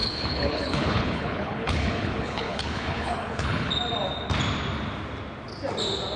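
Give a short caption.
Basketball being played on a gym floor: the ball bouncing, many short high squeaks of sneakers on the court, and players' voices calling out.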